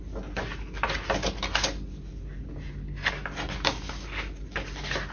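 Paper pages of a handmade junk journal being turned and handled: soft, irregular rustling and crinkling of paper.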